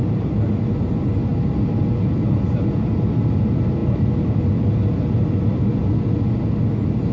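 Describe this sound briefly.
Steady low rumble of jet engines and rushing air heard inside an airliner cabin on approach to land. A faint steady tone runs above the rumble.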